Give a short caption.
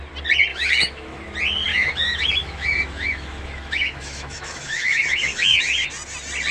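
A flock of zebra finches calling constantly, many short chirps overlapping, over a low steady hum.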